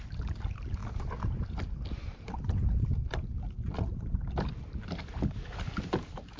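Wind rumbling on the microphone, with scattered short knocks and rustles as a redfish is handled and lifted out of a landing net on a kayak deck.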